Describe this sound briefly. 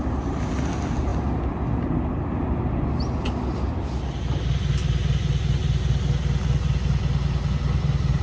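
A motor vehicle's engine running steadily.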